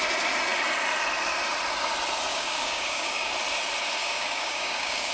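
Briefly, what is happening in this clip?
Turbine-powered Kaman K-MAX scale RC helicopter running under power, a steady turbine whine over rotor noise, as it lifts off and hovers with a load slung beneath.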